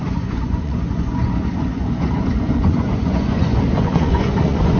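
Chicago North Shore Line electric interurban car rolling by on the track, its wheels rumbling on the rails and growing louder as it nears, with scattered clicks.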